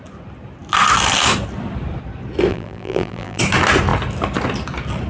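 Crunching of ring-shaped puffed snacks being bitten and chewed: a loud crunch about half a second in, then a second cluster of sharper crunches near the middle, with small crunching clicks between.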